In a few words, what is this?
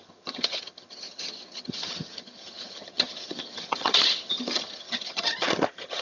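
footsteps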